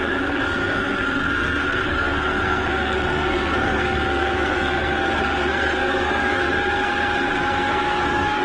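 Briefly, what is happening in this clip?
Honda Gold Wing motorcycle cruising on an open road: steady, loud engine and road noise.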